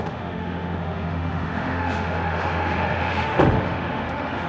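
Steady low vehicle rumble with a single sharp knock about three and a half seconds in.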